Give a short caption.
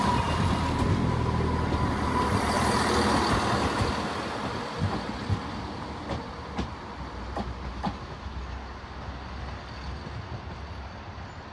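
Class 170 Turbostar diesel multiple unit pulling out of the platform.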